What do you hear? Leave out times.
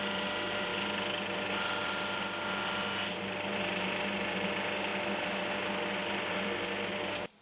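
Jet 16-32 Plus drum sander running steadily with a constant motor hum.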